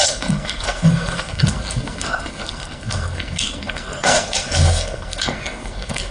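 Metal serving spoon clinking and scraping against a stainless steel pot and plates as food is served, with a few sharp clinks, the loudest about four seconds in.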